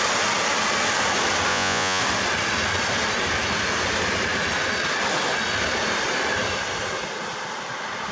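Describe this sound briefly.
Locomotive-hauled passenger train passing on electrified main line.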